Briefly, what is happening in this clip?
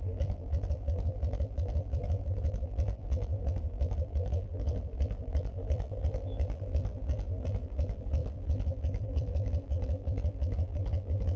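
Honda VTX1300C's V-twin engine running, with a steady, rapid low exhaust pulse.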